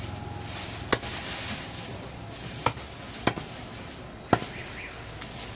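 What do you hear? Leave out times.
Butcher's cleaver chopping goat meat and bone on a wooden log block.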